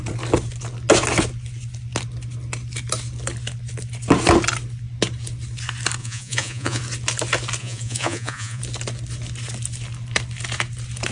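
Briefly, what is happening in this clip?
Hands crushing and crumbling hardened, very dry reformed chalk blocks topped with mica, crackling irregularly with a few louder crunches. A steady low hum runs underneath.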